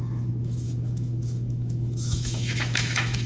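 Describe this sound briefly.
Pages of a paperback tarot guidebook being turned.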